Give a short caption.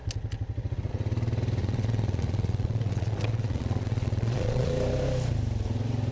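Honda Rancher 420 ATV's single-cylinder engine running.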